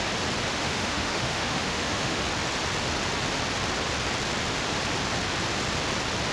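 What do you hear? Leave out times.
Steady radio static hiss from an SDRplay RSP1A shortwave receiver tuned to an empty channel around 26.915 MHz in the 11-meter band. No signal is coming through, only even band noise.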